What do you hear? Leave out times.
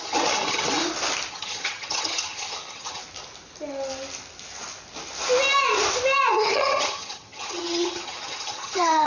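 Young children's voices chattering and exclaiming in short bursts, with the crinkle of plastic candy wrappers and bags being handled between them.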